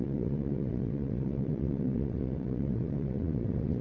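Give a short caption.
Steady low rumble of a vehicle's engine and tyres heard from inside the moving vehicle.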